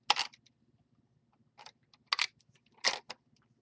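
Plastic clacks and rattles from a hand-worked LEGO gumball machine as it lets out a gumball: four sharp clatters spread over about three seconds.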